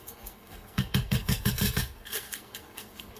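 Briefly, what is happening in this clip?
A plastic spice shaker being shaken, its contents rattling out in quick clicking taps.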